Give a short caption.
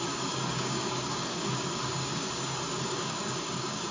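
Steady test noise from Open Sound Meter's signal generator played through a loudspeaker: an even, unbroken hiss across the whole range, the reference signal for a transfer-function measurement of the speaker system.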